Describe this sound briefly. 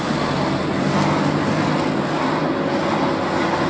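Steady car engine and tyre noise heard from inside the cabin of a car driving along a town street.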